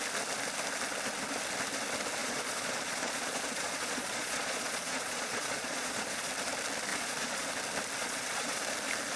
Herserange, France - Rain symphony - IX - Fortissimo
This is a one hour sound of the rain onto the gigantic roofs of an abandoned factory. This warehouse is the Herserange wire drawing plant, located in Lorraine, France. It has been in a state of abandonment for 20 years. In 1965, Longwy area was the lifeblood of 26,000 steelmakers. Today, absolutely everything is dead. Areas are devastated, gloomy and morbid.
Fortunately, I had the opportunity to make a poetic visit, since I had the rare and precious opportunity to record the rain in all its forms. The gigantic hangar offers a very large subject, with many roof waterproofing defects.
I made two albums of this place : a one-hour continuity of rain sound (the concerto) and a one-hour compilation of various rain sounds (the symphony). Here is the sound of the symphony.
IX - Fortissimo